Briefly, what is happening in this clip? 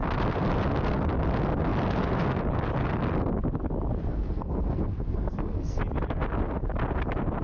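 Wind buffeting the microphone on the open deck of a cruise ship under way: a steady, heavy rush with most of its weight low down.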